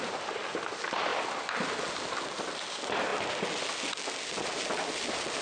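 A sparkler burning close up: a steady fizzing hiss with sharp, irregular crackles.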